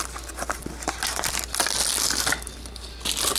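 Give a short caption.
Trading-card box packaging being torn and crinkled open by hand: irregular ripping and crackling rustles with short pauses between them.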